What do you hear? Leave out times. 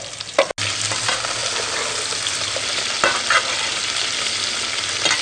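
Chopped bitter gourd sizzling as it fries in a metal pot.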